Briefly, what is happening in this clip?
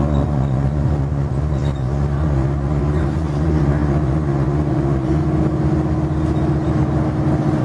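Cummins ISL9 diesel engine and Allison B400R automatic transmission of a Nova Bus LFS, heard from inside the passenger cabin while the bus is under way. A steady low drone runs throughout.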